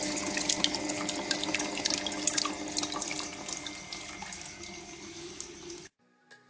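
Commercial stand mixer (Model-B5) running with its wire whisk beating eggs and sugar in a steel bowl: a steady motor hum under a wet churning and many light ticks. The sound cuts off abruptly about five and a half seconds in.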